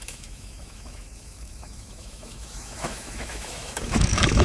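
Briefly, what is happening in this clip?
Mountain bike riding down a dirt singletrack, heard from a handlebar-mounted camera: a loud, dense rumble of tyres on dirt and the bike rattling over bumps, with wind on the microphone.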